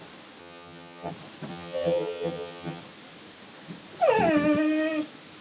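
English springer spaniel whining: a short, thin whine about two seconds in, then a longer, louder whine near the end that drops in pitch and then holds steady for about a second. It is the distress of a dog stuck with her head wedged behind a TV.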